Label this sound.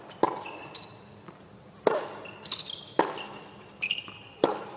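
tennis rally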